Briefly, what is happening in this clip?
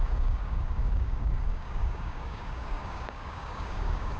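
Wind buffeting an outdoor microphone.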